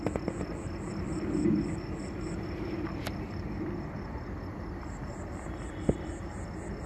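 Crickets chirping in a steady pulse, about four chirps a second, over the low rumble of a train approaching in the distance. A couple of short sharp clicks stand out.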